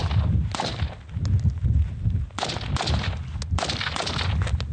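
Type A 12.5-inch Contractor AR-15 rifle firing a string of single shots, a second or less apart and unevenly spaced, as the shooter moves between firing positions.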